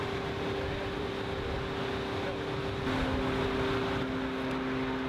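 Engine of the crane lifting a heavy timber ship's frame, running steadily with a droning hum that shifts lower in pitch about three seconds in.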